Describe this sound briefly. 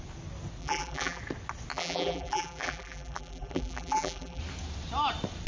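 A string of sharp knocks and clinks, as of cricket balls striking bats and the ground at practice nets, with voices in the background.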